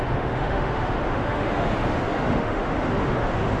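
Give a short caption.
Steady road noise from a car driving through city streets: tyre rumble and a low engine hum that continue evenly, with no sharp sounds.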